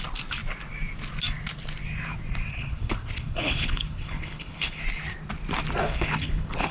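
Thin wooden boards and sticks knocking and clattering as they are laid into a stone fire pit, with scuffing footsteps on gravel; one sharper clack about one and a half seconds in.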